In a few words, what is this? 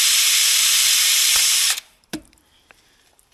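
water spray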